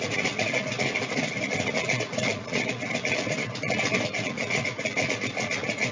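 An engine idling steadily with a fast, uneven pulse.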